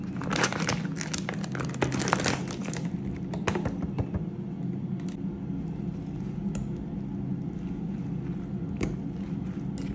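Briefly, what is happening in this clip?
Plastic food packet crinkling and rustling as it is handled, in bursts, with light clicks as diced ham is tipped into a glass bowl. A steady low hum runs underneath.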